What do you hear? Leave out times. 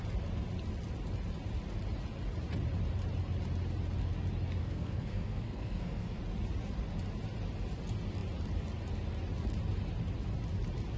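Toyota Camry driving on a wet road: a steady low rumble of road and engine noise with an even hiss of tyres on the wet surface.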